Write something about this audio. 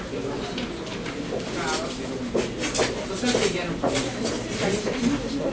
In a goverment office people work and walk around their desk. Recorded with zoom H2n in stereo.